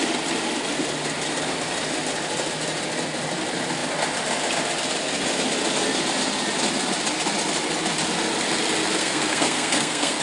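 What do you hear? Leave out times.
Märklin model trains running on the layout's metal track: a steady mechanical whir from the locomotives' small electric motors and wheels.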